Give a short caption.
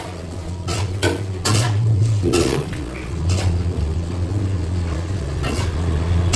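Wire spider skimmer and chopsticks clicking and scraping against a wok as kerupuk crackers fry in hot oil, with a quiet sizzle under the irregular clicks.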